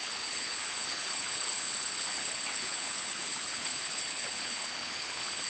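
Steady rush of flowing water from a nearby stream and waterfall, an even noise that holds unchanged, with a thin steady high whine over it.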